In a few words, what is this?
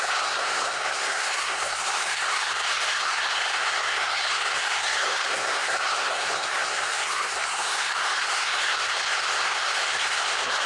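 water noise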